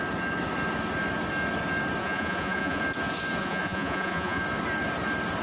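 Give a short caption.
Norfolk Southern freight train led by GE Dash 9-40CW diesel locomotive 8411 passing at close range, its engines giving a steady rumble. A steady high-pitched tone runs above it, and a handful of sharp clicks come from the wheels over the rails.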